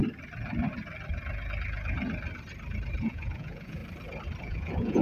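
Mahindra 265 DI tractor's three-cylinder diesel engine running under heavy load as it pulls a trolley heaped with soil, so hard that the front wheels lift off the ground. It is a continuous low rumble with short uneven surges.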